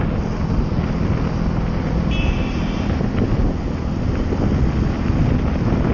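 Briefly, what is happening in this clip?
Wind rushing and buffeting over the microphone on top of the steady road and engine noise of a moving vehicle.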